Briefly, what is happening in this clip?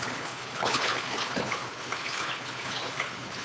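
Long wooden spoon stirring a large plastic tub of foamy liquid soap mixture, the liquid sloshing and splashing in uneven strokes.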